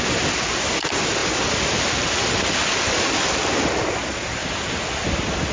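Ocean surf washing through shallow foamy water with waves breaking beyond, as a steady rushing noise, with some wind on the microphone. Two sharp clicks come close together about half a second in.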